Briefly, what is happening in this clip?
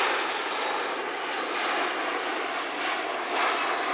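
Jet engines of a Boeing 767-300ER airliner on final approach with landing gear down, passing low overhead.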